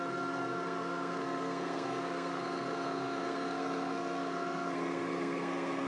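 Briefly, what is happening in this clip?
Roadheader running: a steady mechanical hum made of several held tones, with whining tones that step up or drop out a few times.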